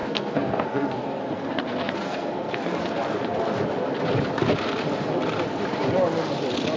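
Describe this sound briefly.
Rapid clicking of many camera shutters over the murmur of a crowded room.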